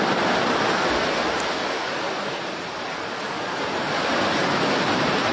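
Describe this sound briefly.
Sea waves breaking on a beach, the surf rising and falling in three slow surges.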